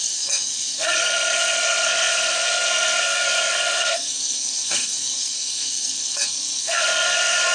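Nikken CNC rotary table cycling its pneumatic brake over a steady hiss: sharp clicks, with a steady whine of a few seconds starting about half a second in and again near the end. The brake engaging and releasing is what shifts the spindle, the issue the owner is chasing.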